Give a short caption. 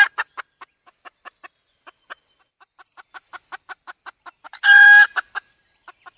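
Red junglefowl hen calling.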